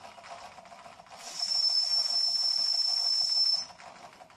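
A toy live-steam engine's whistle blows once, starting about a second in and lasting about two and a half seconds: a single steady high-pitched tone with steam hiss. A fainter steady hiss from the running engine lies under it throughout.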